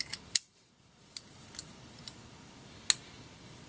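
Small metal clicks from handling a deburring tool's handle and its telescoping attachments. A quick cluster of four clicks comes at the start, then a few faint ticks and one sharp click about three seconds in.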